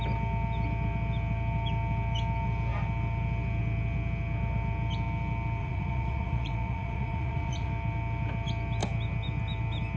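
Newly hatched chicks peeping inside an incubator: scattered short high peeps, more frequent near the end, over the incubator's steady hum.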